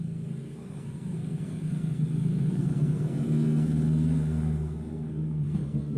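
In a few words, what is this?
motor vehicle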